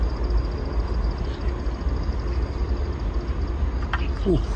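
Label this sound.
insect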